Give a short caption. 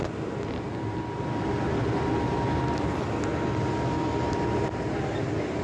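Steady hum of an MTR Kwun Tong Line M-Train standing at an underground platform with its doors open.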